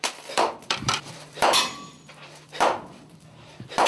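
Hand forging: a hammer striking a red-hot iron blade held in tongs on a stone anvil, a series of sharp metallic blows with short ringing, irregularly spaced at about two a second.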